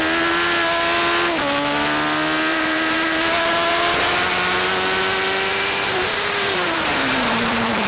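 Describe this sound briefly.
Honda sport bike engine at racing speed with heavy wind rush on the onboard microphone.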